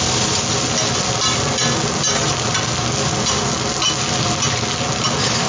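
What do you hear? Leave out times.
Fried rice sizzling on a flat-top teppanyaki griddle while steel spatulas scrape, chop and press it, with frequent sharp clicks and scrapes of metal on the hot plate over a steady frying hiss.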